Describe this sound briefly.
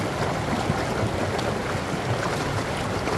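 Stream water pouring over a low rock ledge and splashing into white water below: a steady rushing and babbling.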